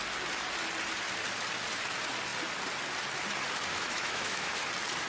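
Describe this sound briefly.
Arena crowd applauding steadily.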